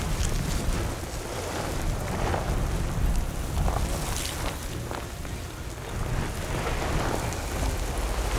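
Wind rumbling on the microphone, with rustling and crunching as someone crawls over dry, stony ground in stiff clothing.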